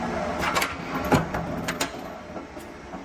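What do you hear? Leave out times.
Steady hum of a running punching machine, with sharp metal clinks as steel plates are taken out of and placed into its die.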